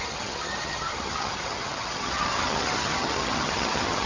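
Steady, even background hiss with no distinct sound event, as in a recording's noise floor between spoken phrases.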